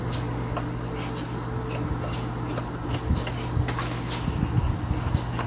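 Screwdriver working the screws of a gas brush cutter's plastic engine cover: faint scattered ticks and small clicks, with a short louder clatter near the end.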